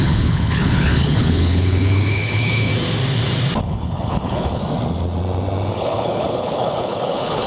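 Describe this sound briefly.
Small homemade turbojet engine starting up on hawthorn tincture (an alcohol fuel) instead of kerosene.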